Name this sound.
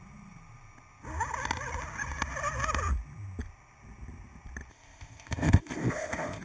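underwater water noise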